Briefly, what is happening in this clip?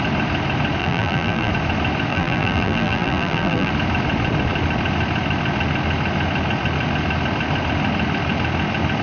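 The Cummins B6.7 inline-six turbodiesel of a 2019 Thomas Saf-T-Liner C2 school bus idling steadily, with a steady high tone running over the engine sound.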